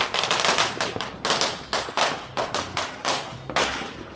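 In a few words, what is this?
firecracker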